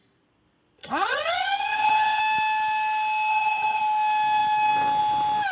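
Electric motor-driven siren switched on. It winds up over about a second to a loud, steady wail, holds the tone, and near the end starts winding down in pitch as the power is cut at the push button.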